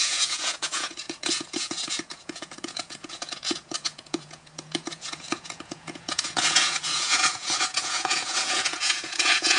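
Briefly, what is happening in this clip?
Fingernails and fingertips scratching and rubbing across a polystyrene foam packing block.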